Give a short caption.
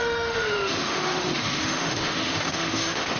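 Modified V8 burnout cars, a Holden Torana and a supercharged Holden Commodore wagon, revving hard with their rear tyres spinning in smoke, in a string of short clips.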